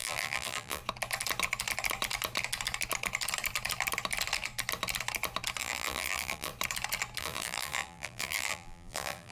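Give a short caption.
Typing on an Alps64 custom keyboard with modded Alps White switches and AEKII (Apple Extended Keyboard II) keycaps.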